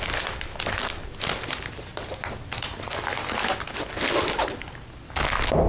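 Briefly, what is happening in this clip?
Packaging being handled: a cotton drawstring dust bag is lifted out of a paperboard box and moved aside, crinkling and rustling with many small clicks.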